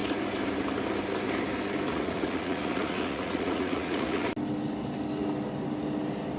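Tabletop wet grinder running, its stone rollers churning soaked wheat into idli batter: a steady motor hum with grinding and sloshing. About four and a half seconds in, the sound changes abruptly and the hum sits higher.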